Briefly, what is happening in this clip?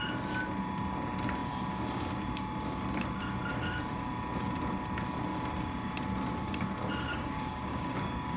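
Soba noodle-making machine running.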